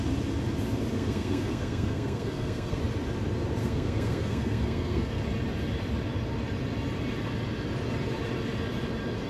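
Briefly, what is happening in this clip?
Freight train tank cars rolling past, a steady rumble of steel wheels on rail.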